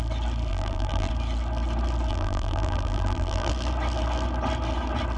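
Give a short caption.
A vehicle driving along a dirt road: its engine running steadily over a heavy low rumble, with scattered crackles and clicks of gravel under the tyres.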